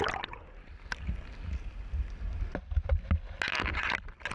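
Shallow seawater splashing and sloshing around a camera that is moving in and out of the water surface, over a steady low underwater rumble. A loud splash comes at the start, a few sharp knocks follow, and a loud cluster of splashes comes near the end.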